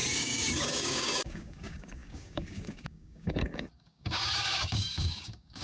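Ryobi cordless drill driving a hole saw through the caravan floor, running in three bursts: a spin-up lasting about a second and a half, another run of about a second some four seconds in, and a short one near the end, with rattles and knocks between.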